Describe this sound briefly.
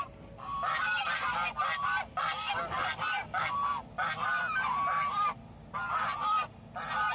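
A flock of Chinese geese honking, several birds calling over one another in runs of loud honks with short gaps between them.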